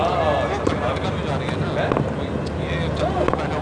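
Four sharp, isolated knocks, irregularly spaced about a second apart, over distant voices from the ground.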